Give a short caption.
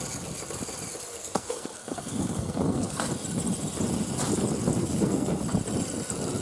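Axial SCX10 RC crawler's electric motor and gears whirring as it drives over dirt and gravel.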